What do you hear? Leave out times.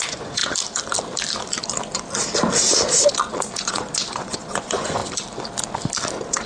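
Close-miked eating of spicy sea snails: wet biting and chewing with many small clicks and crunches.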